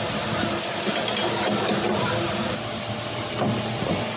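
Steady hum of metal-lathe machinery with a few scattered metallic clinks as the workpiece and lathe parts are handled, and a sharper metal knock about three and a half seconds in.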